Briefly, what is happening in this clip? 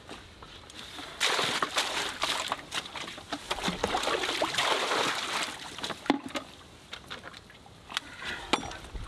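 Buckets of soil tipped into a bathtub of water, splashing and sloshing. There are two long pours.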